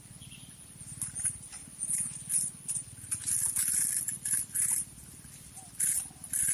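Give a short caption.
Fishing rod, spinning reel and line being worked to free a line snagged in a bush.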